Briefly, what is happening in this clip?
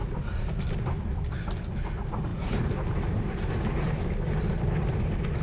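Wind rushing over the microphone of a cyclocross bike being raced, a loud, steady low rumble.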